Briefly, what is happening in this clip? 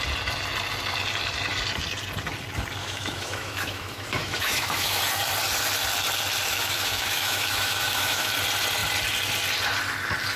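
Chicken wings and potato chunks sizzling in chili sauce in a nonstick pan while a wooden spatula stirs them, with a couple of sharp knocks of the spatula against the pan.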